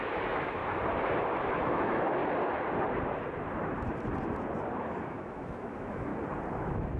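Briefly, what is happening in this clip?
Jet noise from a formation of nine BAE Hawk T1 jet trainers flying past.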